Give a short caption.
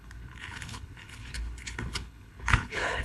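Lemon halves being pressed and twisted by hand on a plastic citrus reamer, with irregular knocks, clatter and scraping of the plastic juicer and lemons.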